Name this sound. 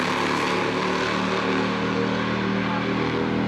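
drag motorcycle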